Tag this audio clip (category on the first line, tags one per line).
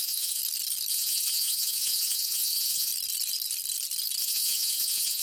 Sound effects > Natural elements and explosions
beach
Shellphone
Shells
nature-sounds